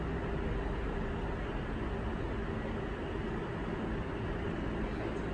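New York City subway 7 train running in the station: a steady rumble with a low hum.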